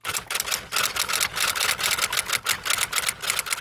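A rapid, uneven run of typing keystroke clicks, about seven or eight a second, starting a quarter second in and stopping just before the end.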